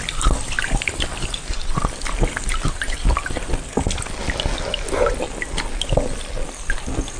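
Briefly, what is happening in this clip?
Close-up eating of a large block of cola-soaked freezer ice: many sharp crackles and clicks of the ice as it is bitten and sucked, with wet slurps and cola dripping back into the bowl.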